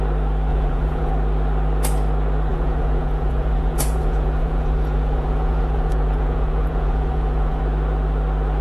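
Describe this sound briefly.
A PVC-pipe blade sanded by hand on a sheet of sandpaper in quick back-and-forth strokes.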